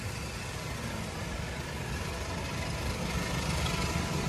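Low diesel engine rumble growing steadily louder toward the end: a diesel locomotive approaching, heard over passing road traffic.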